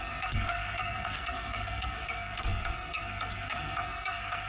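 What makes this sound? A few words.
clock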